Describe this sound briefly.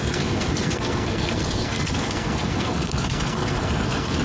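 McCormick International B-250 tractor's four-cylinder diesel engine running steadily, with scattered sharp clicks over the low, even engine sound.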